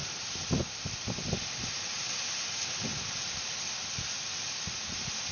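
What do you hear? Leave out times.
Heavy downpour of rain and hail in a thunderstorm, a steady dense hiss.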